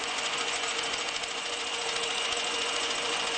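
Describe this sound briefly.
Restored Reads 1209 electric zigzag sewing machine running steadily, stitching zigzag and decorative stitches through the cloth, with a constant motor whine. It eases off briefly a few times.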